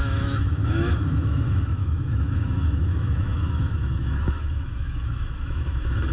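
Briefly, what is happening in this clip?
2023 KTM 250 XC two-stroke dirt bike engine under way, its revs climbing and dropping again and again as it is ridden through the laps, over a constant heavy low rumble.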